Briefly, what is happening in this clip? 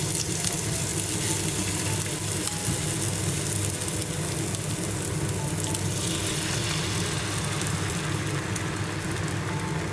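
Beaten eggs sizzling as they are poured into a hot non-stick frying pan of fried ham cubes and mushrooms, with a slotted spatula scraping and tapping the pan.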